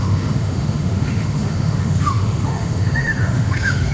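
Short high chirping animal calls, a few about two seconds in and a quicker cluster near the end, over a steady low background rumble.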